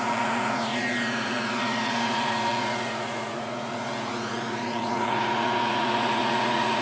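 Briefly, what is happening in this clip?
Leaf blower running at a steady pitch.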